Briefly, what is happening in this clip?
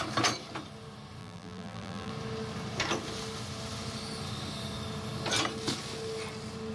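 Hitachi Zaxis 210F amphibious excavator's diesel engine running steadily under load while it digs, with a steady whine that swells and fades. Scattered sharp clanks come from the working bucket and boom.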